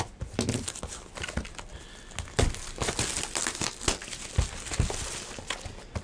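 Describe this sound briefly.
Clear plastic shrink wrap crinkling and tearing as it is stripped off a sealed cardboard box of trading-card packs: an irregular run of crackles and rips.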